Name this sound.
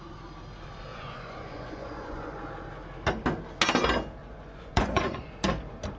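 tow equipment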